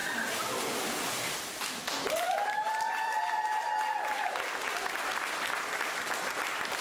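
A crowd clapping steadily, with one long rising whoop of cheering from about two seconds in.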